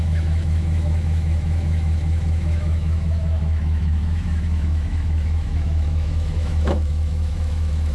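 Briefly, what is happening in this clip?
2009 GM 6.0L gasoline V8 engine running: it idles steadily.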